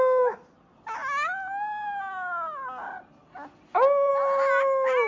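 Husky puppy howling: a short call, then a long howl that rises and falls in pitch, then after a pause a long, steady howl that drops away at the end.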